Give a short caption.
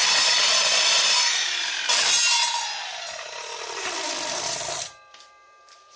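Evolution multipurpose mitre saw starting up and cutting through a metal bar.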